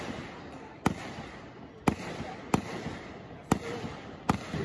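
Aerial fireworks bursting: sharp bangs about once a second, a couple of them in quick pairs, over a constant rumble of background noise. A low steady hum starts near the end.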